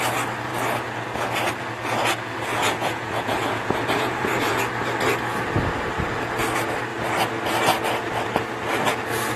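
Felt-tip marker writing on manila card: short, irregular scratchy pen strokes.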